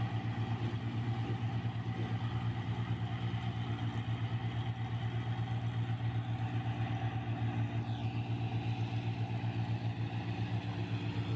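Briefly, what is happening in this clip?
New Holland 1545 combine harvester running steadily while it cuts rice, its diesel engine giving a loud, even drone with a fast throb.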